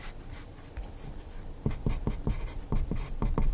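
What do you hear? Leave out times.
Wooden graphite pencil writing Japanese characters on copy paper, close-miked: quick scratchy strokes in runs, with a few brief pauses between words.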